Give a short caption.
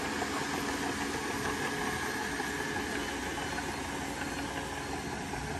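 Heavy diesel earthmoving machinery running steadily.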